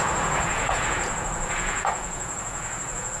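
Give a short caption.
Cleaver chopping squid balls on a wooden cutting board.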